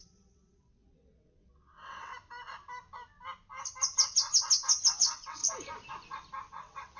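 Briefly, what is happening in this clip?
Small songbirds singing.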